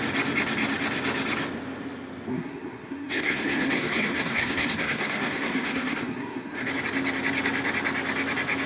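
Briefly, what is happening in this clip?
Marker scribbling back and forth on paper to colour in a shape, in four spells of quick strokes with short pauses between.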